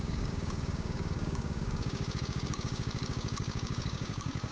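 Chinese-made Cub-type single-cylinder engine in a Honda Little Cub, settling into a steady idle about two seconds in, with a light regular ticking on top. The tick is valve tappet noise that was not there when the engine was new, which the rider takes as a sign the valve clearance needs adjusting.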